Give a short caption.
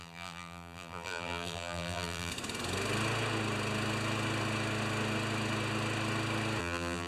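Craftsman lawn mower's 190cc Briggs & Stratton Quantum single-cylinder engine being pull-started: a few short knocks from the recoil starter.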